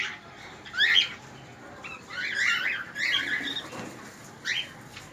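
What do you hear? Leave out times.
A colony of cockatiels calling, with short chirps and squawks coming irregularly, one bird after another.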